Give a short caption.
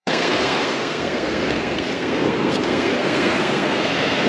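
Surf breaking and washing onto a sandy beach, heard as a steady rushing noise, with wind on the microphone.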